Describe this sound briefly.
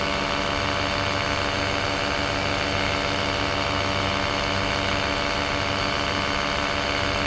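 Paramotor engine and propeller running steadily at cruise power in flight, an even drone that holds its pitch and level throughout.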